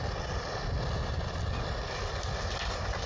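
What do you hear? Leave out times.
Handheld butane gas torch on a screw-on canister burning steadily as it is held into kindling to start a fire.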